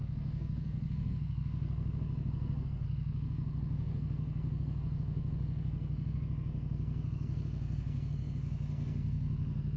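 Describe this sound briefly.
A motor vehicle's engine running steadily at a constant pitch.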